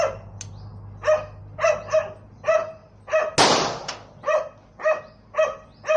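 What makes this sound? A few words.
handgun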